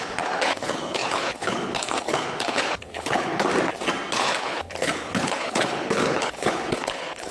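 A heavy Lou board 3.0 electric skateboard being popped and flipped on a concrete floor: a rapid run of sharp cracks and clatters as the tail, deck and wheels strike the ground, with rolling wheel noise between the hits.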